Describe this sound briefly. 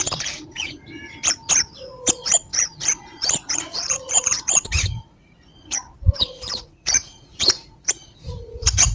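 Caged crimson sunbird singing.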